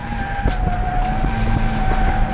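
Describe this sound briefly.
Toyota Yaris D-4D turbodiesel race car's engine heard from inside the stripped cabin, its revs rising and falling through the gears as it laps. Its tyres squeal briefly in several corners.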